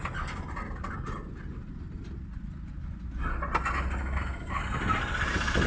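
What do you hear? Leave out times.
Cab noise inside a Tata tempo being towed by a tractor: a steady low rumble of road and tyre noise with small rattles of the body.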